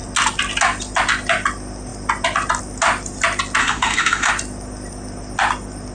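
Typing on a computer keyboard: quick, uneven key clicks for about four and a half seconds, then a pause and a single keystroke near the end.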